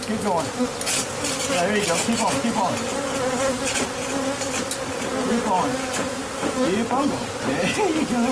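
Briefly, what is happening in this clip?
A swarm of Africanized ("killer") honey bees buzzing thickly, with single bees whining past close by in short rising and falling pitches over a steady hum.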